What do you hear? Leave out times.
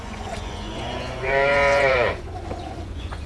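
Cow mooing.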